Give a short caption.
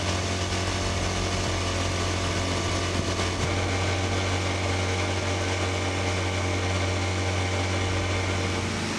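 Outboard motor running steadily at cruising speed, pushing a small aluminium fishing boat across the water.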